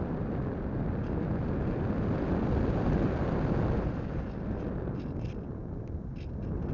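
Rushing airflow buffeting the microphone of a small camera carried aloft on a Parkzone Radian electric glider in flight: a steady low rush, dipping slightly and then swelling again near the end.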